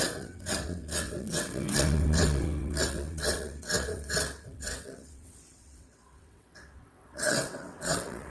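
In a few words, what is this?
scissors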